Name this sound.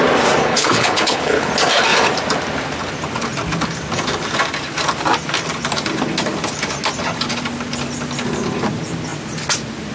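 hose rubbing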